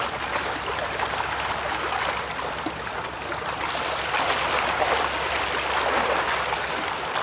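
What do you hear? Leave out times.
Steady rush and splash of river water stirred by boats and ship bow waves, with a faint low hum underneath.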